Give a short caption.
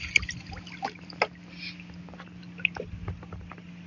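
Water dripping and trickling off a fishing net as it is hauled by hand into a wooden boat, with scattered light clicks and knocks of the net against the hull. A faint steady low hum runs underneath.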